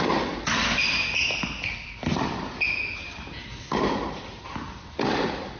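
Tennis rally in a large echoing hall: about six sharp racket hits and ball bounces on the hard court, each ringing on briefly, with a couple of short high squeaks about one and three seconds in.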